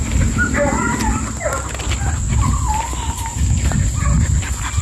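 Deer hounds baying in the distance as they run a track: faint, wavering drawn-out calls from more than one dog, over a low rumble.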